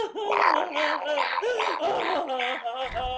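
A voice laughing in a long, high run of 'ha ha ha' cackles, one short syllable after another.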